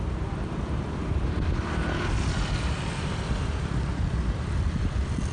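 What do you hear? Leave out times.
Wind buffeting the microphone of a camera carried on a moving bicycle, a steady uneven rumble.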